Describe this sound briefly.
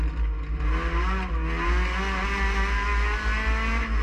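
Race car engine at racing speed, its pitch climbing under acceleration and falling back on lifts and downshifts several times, with a constant deep rumble underneath.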